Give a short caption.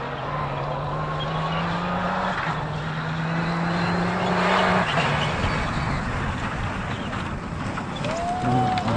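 Rally car engine revving hard on a dirt stage, its note climbing and dropping at each gear change, over the rush of tyres on loose dirt.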